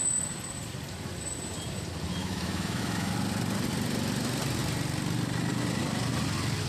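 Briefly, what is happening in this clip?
Street traffic.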